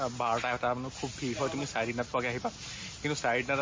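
A man talking continuously, over a steady low hum.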